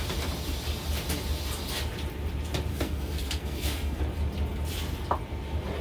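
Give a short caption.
Metal utensils and a wire-mesh strainer clinking and knocking against steel pots and bowls, in scattered irregular strikes, over a steady low hum.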